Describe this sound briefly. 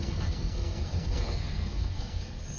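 Hakone Tozan Railway electric train running, heard from the front of the car: a steady low rumble with irregular clicks of the steel wheels over rail joints.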